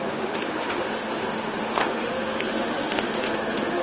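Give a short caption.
Paper plates and gummy bears burning on a small grill: a steady hiss with scattered crackles and small pops.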